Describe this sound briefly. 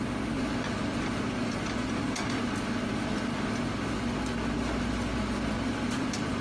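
A metal spoon stirring melted butter mixture in a small plastic container, clicking and scraping irregularly against its sides, over a steady low hum.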